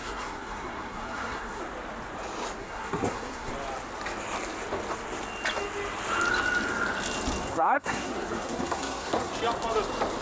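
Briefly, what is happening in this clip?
Long-handled wash brush scrubbing soapy truck bodywork: a steady scrubbing hiss.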